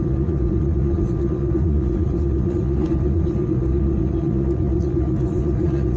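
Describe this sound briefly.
Airbus A319 cabin noise as the jet taxis: a steady engine hum with one strong unchanging tone over a low rumble, heard from inside the cabin.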